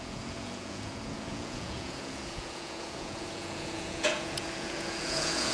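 Honda CB1300 Super Bol d'Or's inline-four with an Akrapovič exhaust pulling away and fading into the distance, over steady street traffic noise. A single sharp click about three and a half seconds in.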